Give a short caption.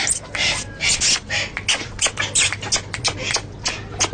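Dog eating from a clay bowl.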